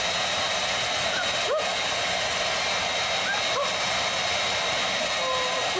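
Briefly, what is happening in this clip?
A few scattered knocks and thumps.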